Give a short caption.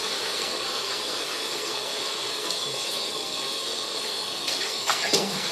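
Pot of beef broth simmering: a steady hiss with a handful of short bubbling pops scattered through it.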